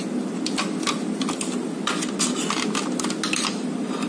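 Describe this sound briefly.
Hard plastic parts of a Nerf Retaliator blaster clicking and tapping as they are handled and fitted into the shell. There are scattered clicks.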